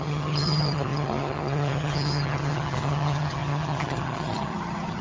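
Road traffic: vehicle engines and tyres running steadily, the engine hum shifting in pitch a few times as vehicles pass.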